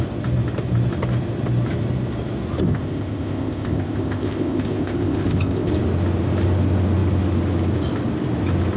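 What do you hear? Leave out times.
Diesel engine of a Hino 260 JD dump truck running under load, heard from inside the cab, its low drone swelling and easing several times. Rumble from the dirt road and occasional sharp rattles run alongside.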